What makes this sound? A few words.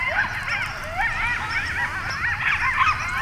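canine pack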